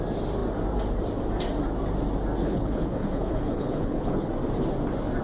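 Steady running and rail noise heard inside the passenger car of a CSR electric multiple unit as it pulls into a station, with a low hum under it.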